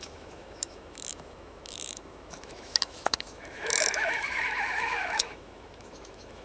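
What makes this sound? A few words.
fishing reel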